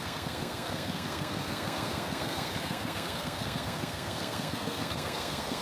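Steady rush of fast-flowing river water, with a thin steady high tone above it.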